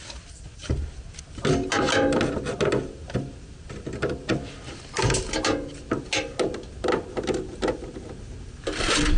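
Hand work on a furnace's sheet-metal blower housing: irregular metal clicks, scrapes and knocks from tools and the housing being handled, with one loud bump about eight and a half seconds in.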